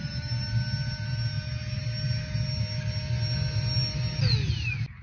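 A small electric motor spins up with a rising whine, runs steadily over a rushing of air for about four and a half seconds, then winds down in pitch and stops about four and a half seconds in.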